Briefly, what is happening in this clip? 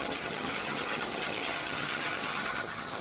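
Steam train running at speed, heard from an open carriage window: steady wheel clatter over the rail joints and wind rush.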